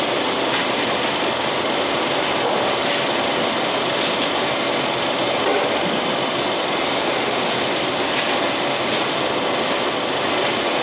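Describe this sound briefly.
Compressed-air spray gun and paint-line machinery running: a steady loud hiss with a faint steady hum underneath.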